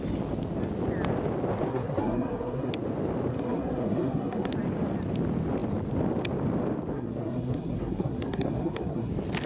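Wind buffeting the microphone in a steady rumbling haze, with voices mixed in and a few faint clicks.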